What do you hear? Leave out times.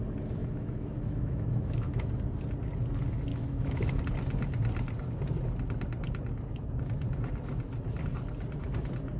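A car running along the road: a steady low engine and road rumble, with scattered light knocks and rattles.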